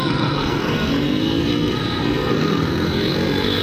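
Several motorcycle engines running together in a pack of moving motorbikes, their pitch rising and falling as they speed up and ease off, over a heavy low rumble of wind and road noise on a moving bike.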